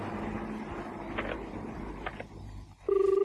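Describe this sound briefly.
Telephone ringback tone as a call is placed: a few faint clicks.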